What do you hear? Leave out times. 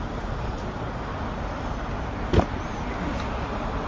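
City street traffic: a steady rumble of road noise as a car drives past.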